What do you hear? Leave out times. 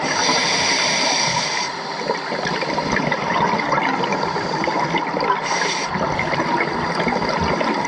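Underwater sound of a scuba diver's regulator breathing.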